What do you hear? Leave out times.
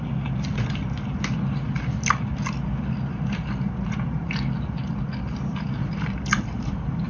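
A person chewing food, with occasional light clicks of a plastic fork and spoon against a plastic food container.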